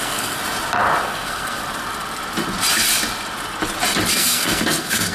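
Metal spoon scraping and stirring frying masala in a steel pot on a gas stove, with bursts of scraping in the second half over a steady sizzle. A single knock, like a utensil against the pot, about a second in.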